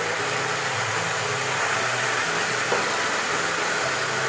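Jujube pickle frying in hot mustard oil with garlic in a wok: a steady sizzling hiss.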